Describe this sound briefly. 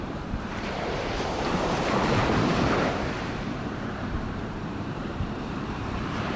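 Small waves breaking and washing up a sandy beach.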